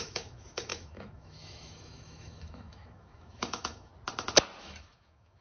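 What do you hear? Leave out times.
Sharp plastic clicks as the parts of a glue-tab dent puller kit are handled and fitted together.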